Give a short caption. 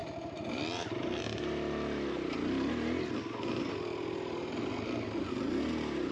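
Dirt bike engine working up a steep rocky climb, the revs rising and falling over and over as the throttle is blipped, with clatter from the bike over the rocks.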